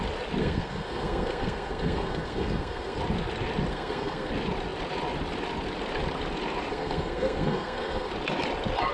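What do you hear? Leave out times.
Wind buffeting the microphone of a camera worn by a road cyclist riding on asphalt.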